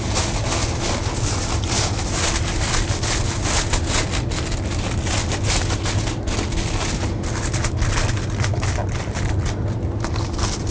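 Aluminium foil being crinkled and pressed down around the rim of a metal baking tray to seal it as a lid: a continuous run of small crackles.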